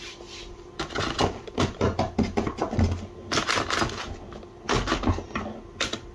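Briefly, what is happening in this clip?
Fingers typing.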